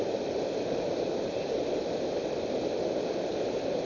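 Steady rush of river water pouring over a low dam, an even, unbroken noise.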